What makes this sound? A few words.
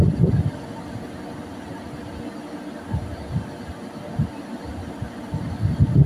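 wind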